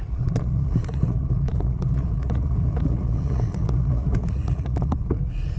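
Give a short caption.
Mountain bike riding over a leaf-covered dirt trail, heard from a camera mounted on the bike: a constant low rumble with many small clicks and rattles from the tyres and the bike over the ground.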